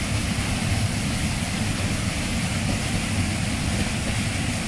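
Steady rushing of a waterfall pouring into a rocky river pool, an even, unbroken noise.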